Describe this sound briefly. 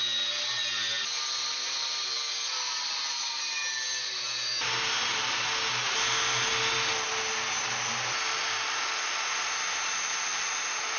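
Power tools grinding rust off steel machine parts in several short cuts, with a steady high-pitched abrasive grinding over a motor hum. An angle grinder's flap disc works a steel plate.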